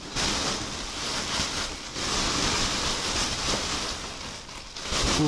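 Plastic wrapping crinkling and rustling as a toy is unwrapped by hand, in uneven bursts. Near the end a short steady hummed note from a voice.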